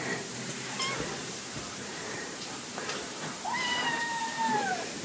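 Domestic cat giving one long drawn-out meow about three seconds in, its pitch sliding slowly downward to the end, after a brief chirp earlier on. A soft rustle of handling follows near the end.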